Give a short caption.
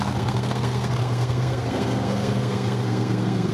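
Monster truck engine running loud and revving, its pitch rising and falling several times as the truck drives across dirt and climbs onto crushed cars.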